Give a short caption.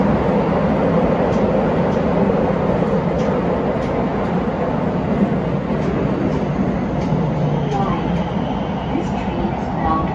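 Keisei 3100 series electric train running through a tunnel heard from the cab: a steady rumble of wheels on rail with faint ticks, easing off gradually as the train slows into a station.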